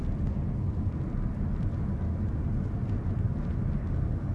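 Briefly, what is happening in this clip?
Steady low rumble of an airliner in flight, heard from inside the cabin on approach with the flaps down, with a faint steady whine above it.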